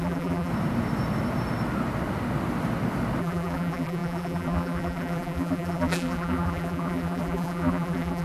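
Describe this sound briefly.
Steady low hum and rumble inside the passenger car of a JR Central 700 Series Shinkansen.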